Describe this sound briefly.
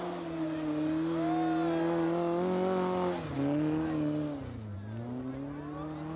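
Rally car engine running hard at high revs.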